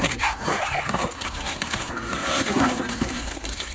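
Cardboard box and plastic packaging rustling and crinkling as they are handled, with a short steady hum of a voice a little past the middle.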